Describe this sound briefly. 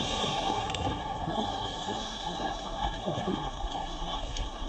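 Underwater ambience picked up through a dive camera's housing.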